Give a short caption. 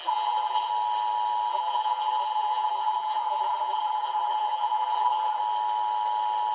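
Emergency Alert System test received over AM radio: three short screeching data bursts of the SAME header.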